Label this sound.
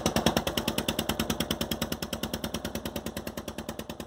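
boat engine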